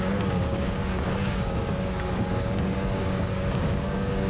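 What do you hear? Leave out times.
Racing speedboat's engine running steadily at speed, heard from on board, with its pitch wavering slightly a couple of times, over wind buffeting the microphone and rushing water.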